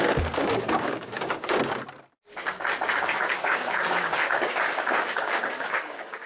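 Heavy thunks and clattering from a toy prize machine as it drops a boxed prize into its tray, lasting about two seconds. After a short break comes a dense crackling patter of many small taps, which fades near the end.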